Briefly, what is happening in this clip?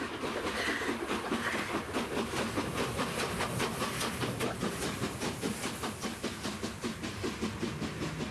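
Steam-hauled passenger train pulling out: the exhaust beats of steam locomotive 464.202 with hissing steam.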